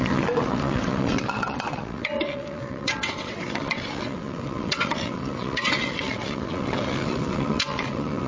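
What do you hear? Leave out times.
A steel ladle stirring bottle gourd chunks into a large aluminium pot of thick mutton curry, clinking sharply against the pot's side many times over a steady hiss.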